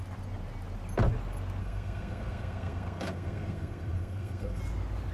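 A car's front door slams shut once, about a second in, the loudest sound here. A fainter click follows about two seconds later, over a steady low hum.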